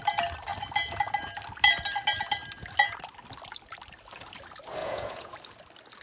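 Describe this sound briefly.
Bells worn by a loose herd of horses, clanking and ringing irregularly as the horses come in along the trail. Later, two soft breathy rushes.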